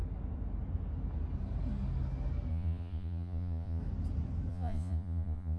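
Steady low rumble of road and engine noise inside a van's cabin, with a short vocal sound about four and a half seconds in.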